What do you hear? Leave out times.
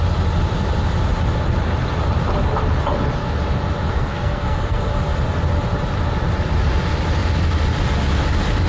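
Diesel engine of a tracked hydraulic excavator working at a building demolition.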